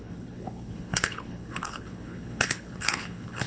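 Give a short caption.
A person biting and chewing hard, dry chunks of starch.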